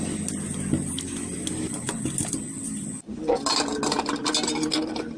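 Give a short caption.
Light clicks, taps and clatter of rice cooker parts being handled: its wires and plastic outer body, and the metal thermostat, knocking against each other and the table as the cooker is put back together.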